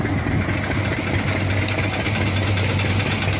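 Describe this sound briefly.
Groundnut thresher powered by a New Holland tractor's diesel engine, running steadily while peanut plants are fed into it: a continuous engine hum with the thresher's rattling drum.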